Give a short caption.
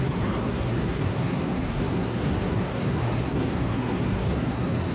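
Steady rushing of turbulent whitewater pouring out below a concrete dam outlet.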